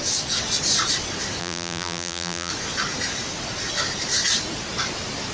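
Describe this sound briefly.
Ballpoint pen writing on paper: faint, quick scratching strokes.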